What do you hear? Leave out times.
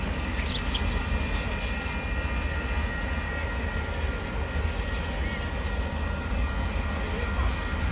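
Distant DFB diesel-electric locomotive approaching: a steady low rumble with thin, steady high-pitched tones over it. A few bird chirps.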